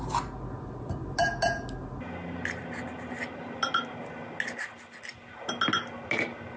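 Metal measuring spoon clinking and tapping against a baking powder can and a glass mixing bowl while baking powder is measured out: a scattering of light, sharp clinks with quiet gaps between.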